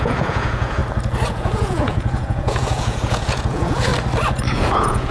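Yamaha XT660 single-cylinder motorcycle idling with an even low pulse, while the zipper and fabric flap of an insulated delivery backpack are opened and rustled, loudest near the end.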